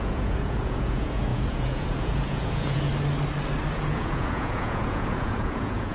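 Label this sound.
traffic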